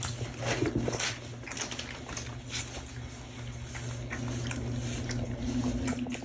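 Young puppies nibbling and nosing at a plastic food dish, faint scattered clicks and crunches. A short high squeak from a puppy comes near the end.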